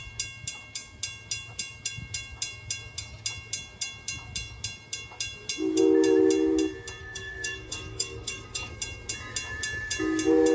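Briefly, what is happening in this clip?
Steam whistle of Strasburg Rail Road 2-6-0 locomotive No. 89 sounding the grade-crossing signal, long, long, short, long.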